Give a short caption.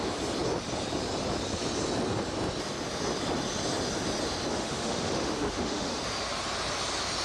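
Steady, loud roar of wind buffeting the microphone.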